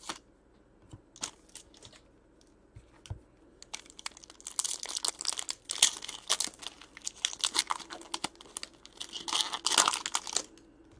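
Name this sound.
plastic wrapper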